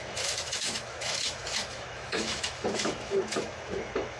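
Metal trellis bars and fittings clicking and clacking as they are handled and fitted together: an irregular run of sharp knocks, about a dozen in all.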